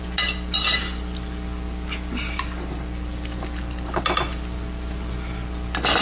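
Cutlery and serving utensils clinking against plates and a pan as food is served and eaten: a few scattered clinks, then a louder, quick run of clatter near the end, over a steady low electrical hum.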